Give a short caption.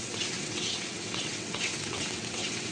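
Fried rice sizzling in a hot wok while a metal wok spatula stirs and tosses it.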